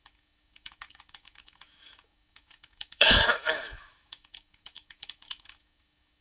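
Typing on a computer keyboard, keystrokes in quick clusters, with a short cough about three seconds in that is louder than the typing.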